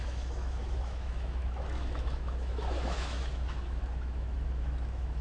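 Shallow river water running over rocks, a steady wash over a constant low rumble, with a brief louder swish about two and a half seconds in.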